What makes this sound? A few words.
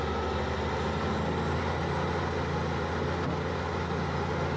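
wheel loader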